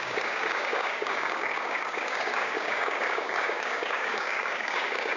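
Audience applauding steadily in a room, a dense, even clapping that begins just before and fades soon after.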